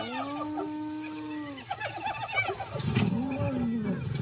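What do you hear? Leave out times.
Lions and spotted hyenas clashing.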